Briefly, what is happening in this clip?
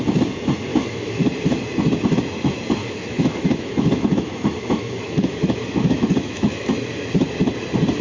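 An Indian Railways WAG5 electric locomotive and its passenger coaches run through at speed.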